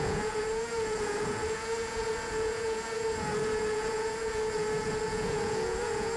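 An FPV drone's electric motors and propellers whining steadily in onboard camera audio, the pitch wavering slightly with throttle, over low wind rumble on the microphone.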